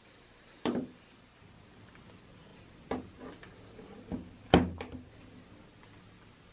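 About half a dozen knocks and clunks of a heavy tool being handled and set down on a wooden workbench, the loudest about four and a half seconds in.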